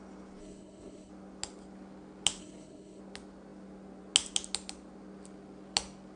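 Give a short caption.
A single sharp thump on a wooden cutting board as a block of set acorn jelly is turned out onto it. Scattered light clicks and taps follow, including a cluster of several together, as a wooden spoon touches the jelly.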